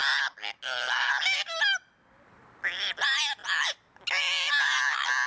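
Yellow-naped amazon parrots calling loudly in long, wavering squawks, in four bursts with short pauses between them.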